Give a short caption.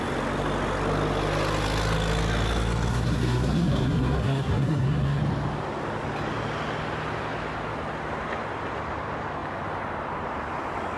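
Road traffic.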